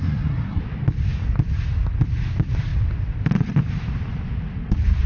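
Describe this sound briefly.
Daytime fireworks: a rapid barrage of sharp aerial shell bursts and bangs over a continuous rolling rumble.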